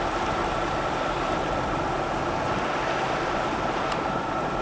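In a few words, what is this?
sea wind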